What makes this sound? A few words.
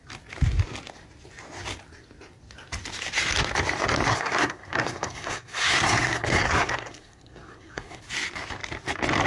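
packaging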